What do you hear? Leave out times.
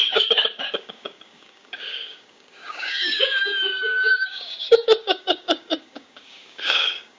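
A man laughing in two runs of short, rapid bursts, with a high, drawn-out sound falling in pitch between them.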